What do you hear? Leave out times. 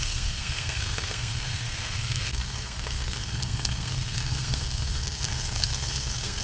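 Potato wedges and meat patties sizzling in oil on a hot ridged cast-iron grill pan, with a few clicks of metal tongs moving them.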